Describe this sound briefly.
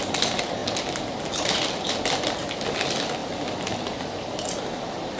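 Potato-chip bags crinkling as hands dig into them, mixed with chips crunching while being eaten, in irregular crackly bursts over a steady low background noise.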